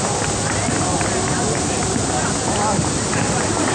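Many indistinct voices of players and people on the sideline calling out and chattering across a soccer field, overlapping, with no words standing out, on an old camcorder recording.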